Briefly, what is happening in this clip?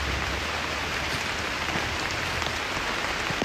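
Steady rain falling through a leafy forest, an even hiss of drops on leaves and ground, with single sharp taps now and then.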